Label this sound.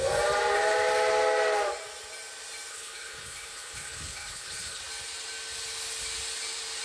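steam locomotive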